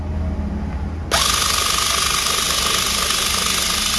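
FISCH 3.6 V cordless screwdriver running in reverse, backing a screw out of a laptop's bottom casing: its small motor and gearbox start about a second in with a sudden, steady high whir.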